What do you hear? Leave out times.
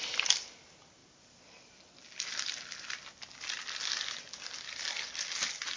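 Plastic-gloved hands squishing and tossing sliced pork in a thick gochujang marinade, wet squelching with the crinkle of the disposable gloves.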